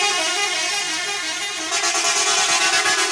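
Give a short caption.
Bus air horn sounding a fast, warbling run of alternating multi-tone notes.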